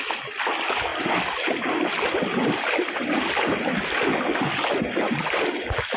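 River water splashing and sloshing irregularly, with a few knocks about five and a half seconds in.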